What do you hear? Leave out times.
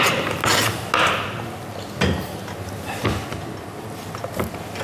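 Knife cutting raw potatoes on a wooden cutting board.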